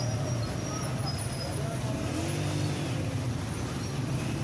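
Samosas sizzling as they deep-fry in a large wok of hot oil, under a steady low rumble of street traffic and faint voices.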